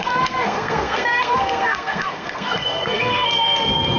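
Spectators' voices calling out and talking over each other as a runner reaches the finish of a road race. A steady high-pitched tone is held for about a second and a half in the second half.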